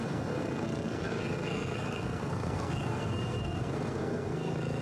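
Motorbike engines running in street traffic, heard from a vehicle moving among them, as a steady low drone. Short high-pitched tones sound over it three times.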